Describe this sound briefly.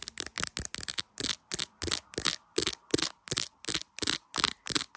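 Long nails tapping fast on an iPhone's camera lenses and clear plastic case.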